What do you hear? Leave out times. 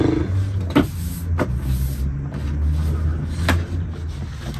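Soft handling noises as a man sits on a bed and picks up paper.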